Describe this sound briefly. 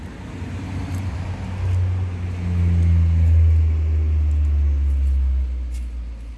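A motor vehicle passing close by.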